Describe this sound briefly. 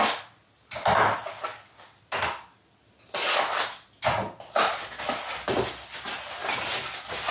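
A small cardboard box being opened and unpacked by hand: cardboard and packing rustling and scraping in a series of short, separate bursts.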